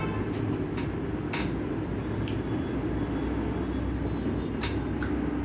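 Fingers mixing rice with dal and aloo posto on a steel plate, then eating: soft wet squishing with a few sharp clicks, over a steady low hum.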